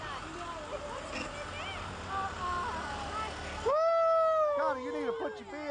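Outdoor parade noise: a steady low rumble from a passing truck towing a float, with scattered shouting voices. About three and a half seconds in it cuts to a long drawn-out yell that falls slowly in pitch, followed by shorter shouts.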